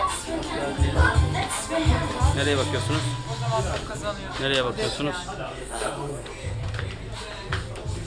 Istanbul, Istiklal - Walk on Istiklal Caddesi with a shoppin mall visit
22 August